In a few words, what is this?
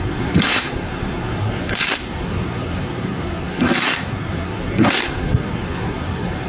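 spot welder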